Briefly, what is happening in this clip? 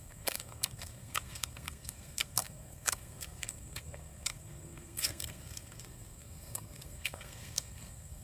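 Crunching and chewing of crispy spit-grilled meat close to the mouth.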